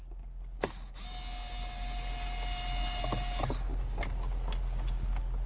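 Cordless electric screwdriver with a 7 mm socket bit whining steadily for about two and a half seconds as it backs a screw out of plastic dashboard trim. Its motor stops and a few light clicks and taps follow. A steady low hum runs underneath.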